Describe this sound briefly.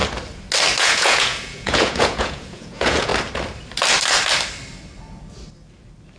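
Saman dancers' body percussion: a row of kneeling dancers clapping and slapping in unison, in five quick bursts of sharp claps with short pauses between them.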